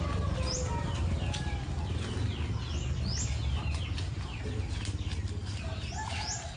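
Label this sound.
bird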